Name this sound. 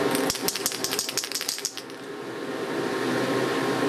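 motor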